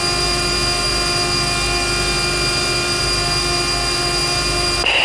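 Steady electrical hum with several steady tones on the Tornado GR4's cockpit intercom recording. About five seconds in, a click and a hiss cut back in.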